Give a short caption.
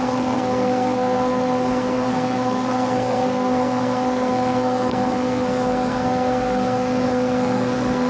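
A steady hum made of several fixed tones, unchanging throughout.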